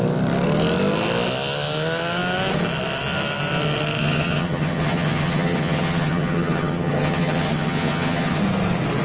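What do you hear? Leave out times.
Two-stroke motorcycles, a Suzuki RG250Γ and a Kawasaki KR500 among them, revving and pulling away, their engine pitch climbing and dropping again and again.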